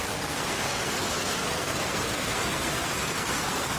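Rushing water running steadily over granite slabs and small cascades, a constant even rush.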